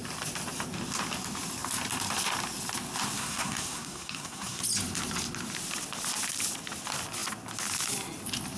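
Paper rustling and crinkling as large paper plan sheets are handled, with irregular crackles and light taps throughout.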